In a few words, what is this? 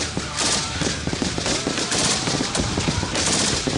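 machine gun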